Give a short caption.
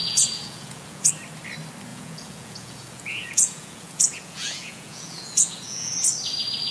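Birds chirping: sharp high chirps and a short buzzy trill.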